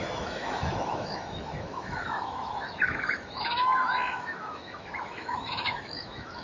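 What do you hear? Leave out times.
Frogs and birds calling at a waterhole in a continuous chorus of overlapping croaks and chirps.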